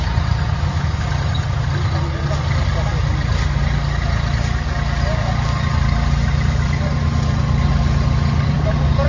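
Kubota B2441 4x4 compact tractor's three-cylinder diesel engine running steadily as it pulls a tillage implement through a field, slowly growing a little louder.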